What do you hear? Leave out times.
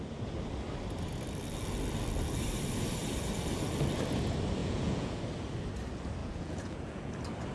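Ocean surf surging and breaking against breakwall rocks, with wind buffeting the microphone.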